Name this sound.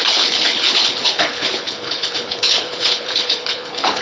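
dog claws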